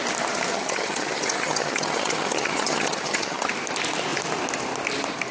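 Audience clapping and applauding, the applause dying away near the end.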